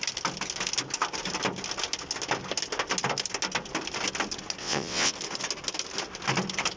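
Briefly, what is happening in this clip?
Heavy rain pelting a car's roof and windows, heard from inside the cabin: a dense, steady patter of sharp ticks.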